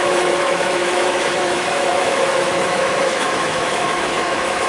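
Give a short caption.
Variable-speed wood lathe running, its motor and spindle giving a steady mechanical whine with a few held tones as it spins a large wooden turning.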